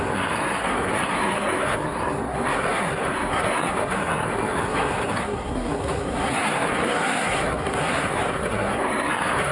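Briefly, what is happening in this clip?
Airflow in flight on a paraglider, blowing on the camera microphone.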